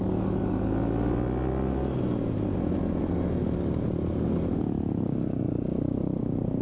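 Motorcycle engine running steadily while riding, with a change in the engine note about two seconds in.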